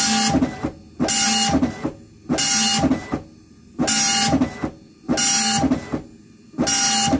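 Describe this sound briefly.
Apple ImageWriter II dot-matrix printer printing graphics.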